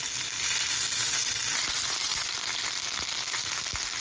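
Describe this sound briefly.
Whole fish frying in hot oil in a nonstick pan: a loud, steady sizzle with scattered pops that starts suddenly as the fish goes into the oil.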